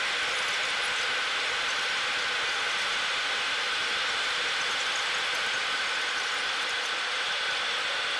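Boeing 737 jet engines and airflow heard inside the cabin on descent: a loud, steady noise with a constant high whine over it.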